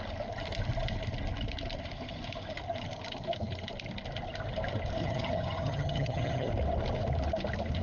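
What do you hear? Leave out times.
Underwater sound of scuba divers breathing through their regulators.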